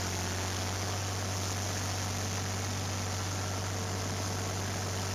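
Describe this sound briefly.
Tractor engine running steadily at a constant speed with a strong low hum, under a steady hiss as the orchard sprayer works.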